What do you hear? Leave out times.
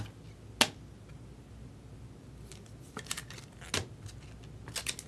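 Trading cards being handled and slid into rigid plastic toploaders: scattered light clicks, taps and brief plastic rustles.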